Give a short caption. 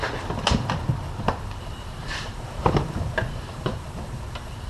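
Irregular metal clicks and clacks from a recliner's steel footrest linkage being worked by hand, its pivots and newly fitted stud tried for free movement.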